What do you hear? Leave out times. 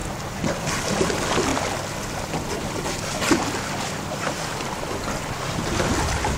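Water sloshing around a small boat at sea, with wind on the microphone and a faint steady engine hum. A few short splashes come as dolphins surface close by.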